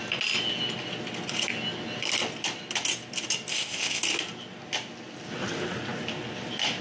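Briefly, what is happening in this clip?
Stainless-steel orthodontic instruments clinking and clicking.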